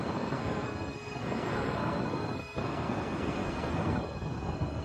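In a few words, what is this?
air pump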